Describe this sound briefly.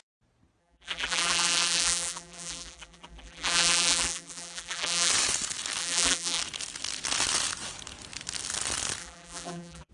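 Hands squeezing and pressing slime and squishy toys, making wet squishing, crinkly sounds. Three stretches of it, split by two brief silences: a steady squishing.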